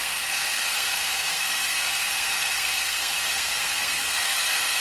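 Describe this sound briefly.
Electric nail drill with a ball-shaped bit grinding down a thickened fungal toenail: a steady high whine over hiss.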